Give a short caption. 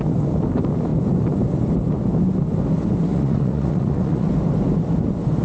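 Steady low road and wind noise from a car driving, with wind rumbling on the microphone.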